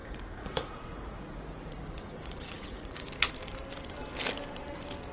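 Foil trading-card pack wrapper crinkling and tearing as it is opened by hand, in short crackling bursts, the loudest about three and four seconds in.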